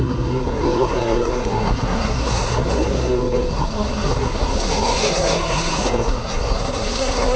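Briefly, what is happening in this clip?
Sports car engine accelerating hard through the gears: its note climbs and drops sharply at each upshift, several times.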